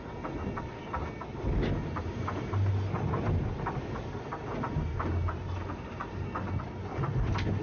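Boat moving through choppy sea: a steady low rumble of wind and motor, with water slapping the hull and spray spattering in frequent irregular clicks.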